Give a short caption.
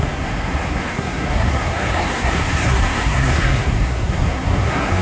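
Sea surf breaking and washing in continuously, with wind buffeting the microphone.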